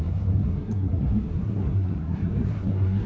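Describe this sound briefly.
Wind-driven windmill millstones, each about a tonne, grinding wheat into flour: a steady low rumble that holds even throughout.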